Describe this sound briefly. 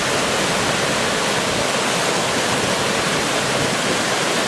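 River rapids rushing and churning over rock ledges and a low weir: a steady, even roar of water.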